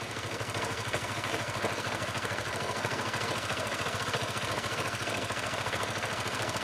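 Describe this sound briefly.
Honda CBR150R single-cylinder engine running, heard up close at the clutch side cover, with a steady metallic knocking rumble inside. The noise comes from a broken bearing inside the engine that has also made the clutch housing noisy.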